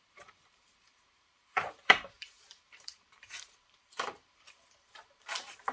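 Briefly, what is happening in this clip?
Clear plastic model-train packaging handled by hand.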